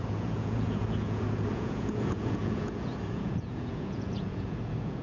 林口社區運動公園 - 疫情下的公園
三級疫情警戒下的公園沒有人群出沒，只有自然環境的聲音。
臺灣